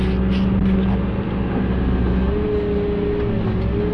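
Excavator's diesel engine and hydraulics running under load, heard from inside the cab as the machine swings. A steady low tone in the running sound steps up to a higher one about halfway through.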